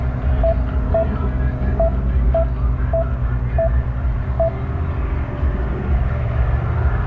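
Single-engine propeller aircraft on approach, its engine a steady low drone. A short, high beep sounds seven times in the first five seconds, roughly twice a second.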